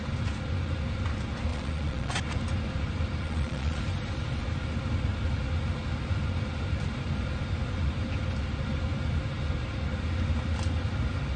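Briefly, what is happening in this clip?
Steady low rumble with a faint hum, and a few light clinks.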